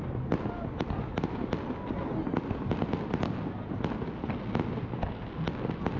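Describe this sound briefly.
Aerial fireworks going off.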